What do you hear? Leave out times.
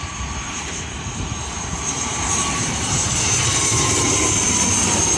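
Wings Air ATR 72 twin-turboprop airliner on landing approach passing low overhead.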